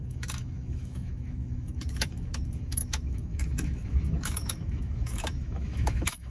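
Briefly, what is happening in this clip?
A truck's engine running low and steady as it creeps along a rough dirt trail, with frequent light clinks and rattles from inside the cab as it jolts over the ground.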